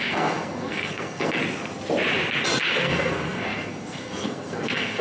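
Pool balls clicking and knocking together as a nine-ball rack is set up by hand on the table: several separate sharp knocks over a few seconds.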